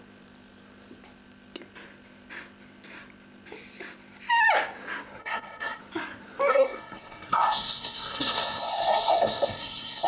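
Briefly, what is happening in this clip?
A dog whining and yipping in short rising and falling cries, worked up over her rattle ball.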